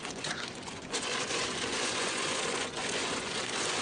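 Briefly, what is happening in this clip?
Clear plastic bag crinkling as it is handled.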